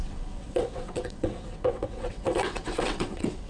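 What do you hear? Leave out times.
Trading-card pack wrappers being torn open and crinkled, with sharp taps and clicks from cards and packs being handled.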